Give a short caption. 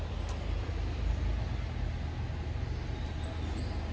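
Steady low rumble of distant road traffic.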